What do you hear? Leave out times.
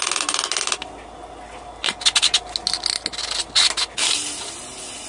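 Steel pins and a bolt clinking and rattling against a steel bending die as they are fitted into its holes.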